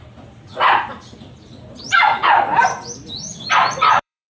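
A dog barking: a single bark about a second in, then a quick run of short barks, cutting off abruptly just past four seconds.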